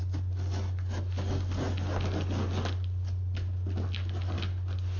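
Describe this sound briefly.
A knife blade slicing through packing tape and cardboard along a box seam.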